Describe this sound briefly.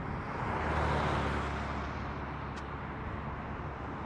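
Boeing 777F freighter's twin GE90 turbofans on landing approach, passing low overhead.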